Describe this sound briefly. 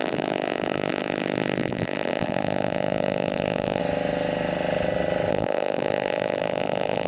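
An engine running steadily at idle, a continuous even hum with no break.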